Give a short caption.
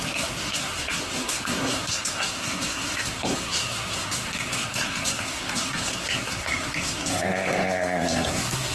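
Vodka poured in a thin stream from a glass bottle into a large glass jar of peaches and rock sugar: a faint steady trickle with many small splashing ticks.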